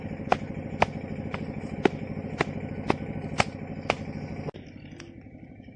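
Wooden stirring stick knocking against an iron kadai about twice a second as boiling jaggery syrup is stirred, over a steady low hum. About three-quarters of the way through, the knocking stops and the sound drops quieter.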